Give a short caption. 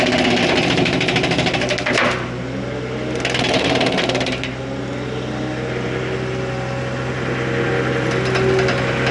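John Deere 250 skid steer's diesel engine running with its hydraulic brush cutter spinning.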